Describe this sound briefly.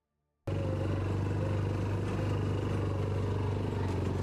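Side-by-side UTV running over a rocky dirt trail, heard from the driver's seat.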